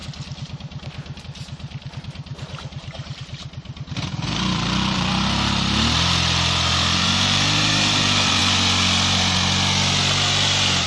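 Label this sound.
ATV engine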